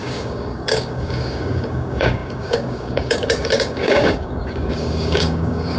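Irregular metal clicks and knocks as a metal tool is worked between the tyre bead and the rim of a BMX wheel to pry the tyre off, the two loudest knocks about two and four seconds in.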